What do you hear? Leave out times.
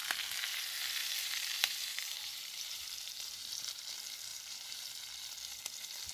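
Bacon, vegetables and chops frying in several iron pans over open coals: a steady sizzle with a few sharp pops.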